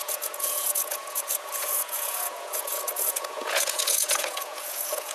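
A small carved wooden lure blank being hand-sanded with a sanding sponge: quick, scratchy rubbing strokes, with a few louder scrapes about three and a half seconds in.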